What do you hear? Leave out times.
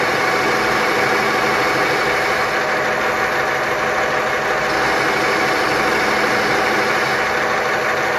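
Lathe converted to CNC, its inverter-driven spindle running steadily while the cutting tool takes a turning pass on the workpiece: a continuous machine hum with a few steady tones and a cutting hiss, without a break.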